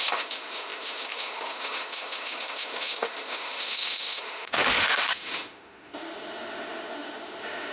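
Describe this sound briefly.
120-grit sandpaper rubbed by hand over the flat of a steel deba knife blade, taking off rust.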